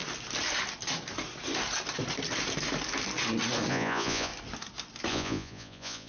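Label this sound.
aluminium foil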